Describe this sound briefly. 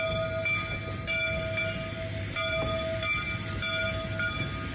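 SOO Line 1003, a 2-8-2 steam locomotive running light past at close range: exhaust chuffs and clanking running gear, with steady ringing tones over the din.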